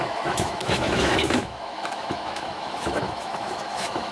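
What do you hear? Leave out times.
Steady static hiss.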